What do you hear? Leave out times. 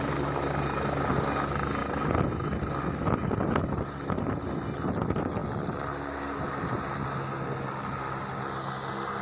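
Helicopter rotor and turbine engine running loudly and steadily as it comes in to land, with a high thin whine above the blade noise.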